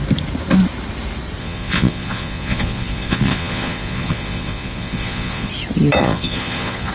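A ladle stirring stew in a cast-iron Dutch oven, knocking against the pot a handful of times. About six seconds in, the heavy cast-iron lid is set onto the pot with a clank, the loudest sound.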